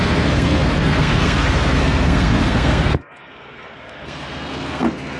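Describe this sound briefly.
A car driving.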